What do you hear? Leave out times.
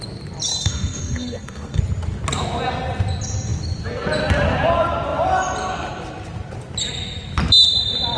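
A basketball being dribbled and bounced on a hardwood gym floor, with short, high sneaker squeaks and players' voices calling out around it in a large sports hall.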